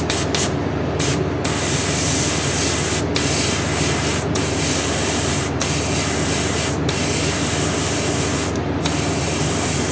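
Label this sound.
airbrush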